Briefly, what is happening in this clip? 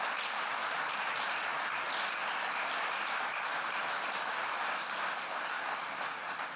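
Audience applauding steadily.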